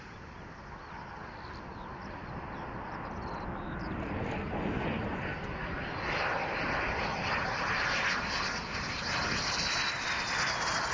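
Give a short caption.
Military jet aircraft engine noise.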